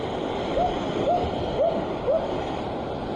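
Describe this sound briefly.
A dog barking in short runs.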